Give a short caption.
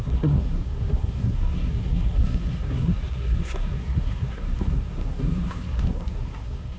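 A car driving on a wet road, heard from inside the cabin.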